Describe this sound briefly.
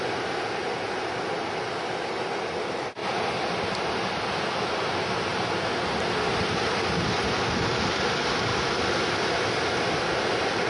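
Steady rush of breaking surf and ocean waves.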